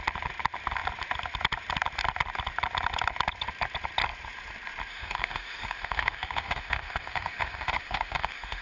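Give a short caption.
Go-kart engine running on track, heard from a camera mounted on the kart.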